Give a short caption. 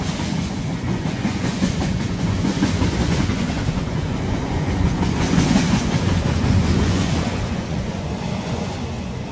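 Container freight train passing close by: a steady rumble of its wagons' wheels on the rails, with clickety-clack over the rail joints.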